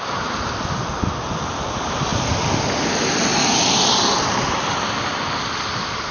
Sound effects > Vehicles
tampere car23
car, automobile, vechicle